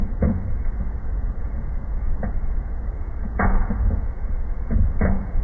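Fireplace fire burning cardboard, crackling under a low steady rumble with scattered pops. The loudest pop comes a little before three and a half seconds in, and two more come close together near the end.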